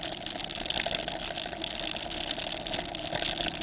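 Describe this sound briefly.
Steady running noise of a ride along a gravel track, with tyres crunching over the stones and a continuous hiss and rattle picked up through the handlebars.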